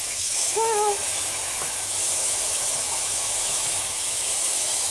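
Cold tap water running steadily into a stainless steel colander of cooked tapioca pearls, with a short wavering tone about a second in.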